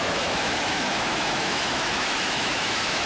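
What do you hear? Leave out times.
F-35B's jet engine and shaft-driven lift fan running in a vertical hover: a loud, steady rush of jet noise with a thin high whine on top.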